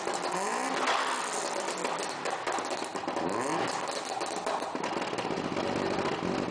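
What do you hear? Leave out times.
Subaru Impreza WRX STI's turbocharged flat-four engine being revved through its exhaust.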